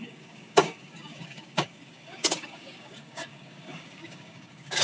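Butcher's cleaver chopping through a pig's head on a round wooden chopping block: about six sharp, heavy chops roughly a second apart, the last one longer and loud.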